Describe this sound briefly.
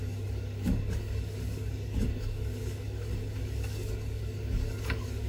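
Kitchen mixer tap running into a stainless steel sink while a cloth is rinsed under the stream.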